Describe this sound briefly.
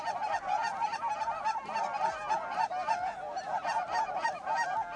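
A large flock of Canada geese honking without pause, many calls overlapping into a dense, loud chorus.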